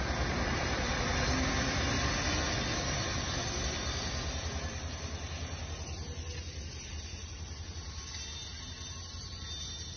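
Amtrak passenger train pulling out of a station, its stainless-steel baggage cars rolling past at low speed: a steady rumble and clatter of steel wheels on the rails. A high hiss over the rumble fades about halfway through.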